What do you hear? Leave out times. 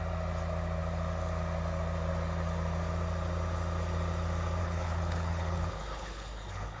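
Case IH Magnum 8940 tractor's diesel engine running steadily as it pulls a loaded grain cart up to a grain truck, growing louder as it nears.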